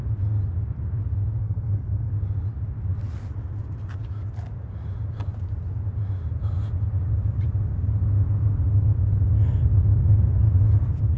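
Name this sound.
rumble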